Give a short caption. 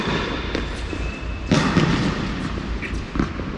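Tennis balls struck by rackets and bouncing on an indoor hard court: sharp, irregular pops that echo in the large hall.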